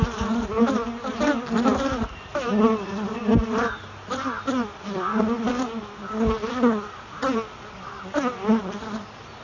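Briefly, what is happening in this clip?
Honeybees buzzing as they fly close past a wooden hive entrance.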